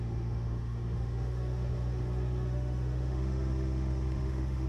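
Engine of a side-by-side utility vehicle running steadily while it drives. It cuts off abruptly near the end.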